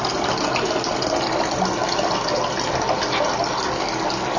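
Water running steadily from a tap into a sink, splashing into the water as the basin fills.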